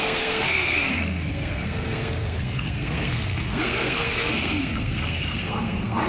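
A column of motorcycles, sport bikes and cruisers mixed, riding past at parade pace, several engines revving and rising and falling in pitch as they go by.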